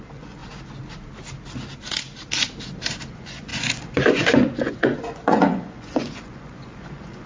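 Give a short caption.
Kitchen knife slicing through a raw black radish on a bamboo cutting board.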